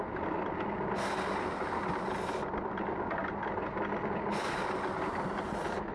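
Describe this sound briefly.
Muller Martini DS 240 three-knife book trimmer running: a steady mechanical clatter and hum.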